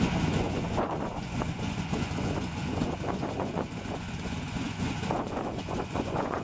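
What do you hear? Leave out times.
An engine idling steadily.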